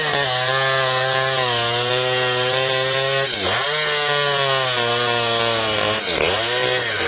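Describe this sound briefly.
Small Maestro two-stroke chainsaw ripping a felled coconut palm trunk lengthwise.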